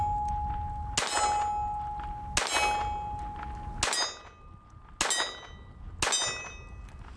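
Six shots from a Ruger LCP II .22 LR pistol, about a second to a second and a half apart. A steel gong target rings with a steady tone after each of the first four shots.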